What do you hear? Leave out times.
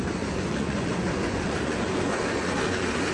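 Freight train cars rolling past on a curved track: a steady rumble of wheels on rail.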